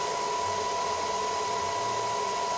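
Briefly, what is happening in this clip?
Electric hot-air blower running steadily, a rushing air noise with a steady motor whine.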